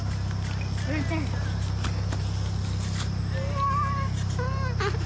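Steady high-pitched trill of insects, with faint distant voices calling now and then over it.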